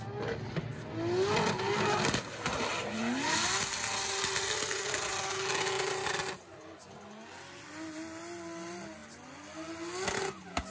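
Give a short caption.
Drift cars sliding sideways: engines revved hard with the pitch repeatedly rising and falling, over the hiss of tyres squealing and skidding.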